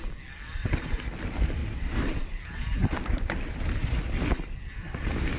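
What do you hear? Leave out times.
Mountain bike riding fast down a leaf-covered dirt trail: a steady rush of wind buffeting the microphone and tyres rolling over leaves and dirt, with frequent knocks and rattles from the bike over bumps.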